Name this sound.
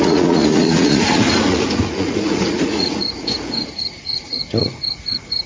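cricket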